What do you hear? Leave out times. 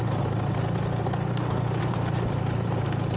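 Snowmobile engine running steadily under way.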